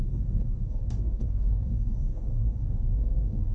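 Steady low rumble of a car on the move, heard inside the cabin, with a single short click about a second in.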